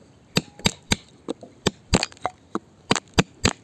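A pointed digging tool striking and chipping at wet, crumbly rock around an embedded stone: a series of about ten sharp knocks at uneven intervals.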